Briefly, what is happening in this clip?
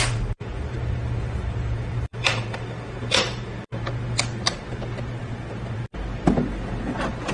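Hard plastic parts of a hooded cat litter box knocking and clicking together as it is assembled.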